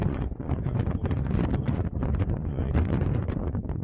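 Strong, gusty wind blowing like crazy and buffeting the microphone, making a loud, uneven rush full of sharp spikes.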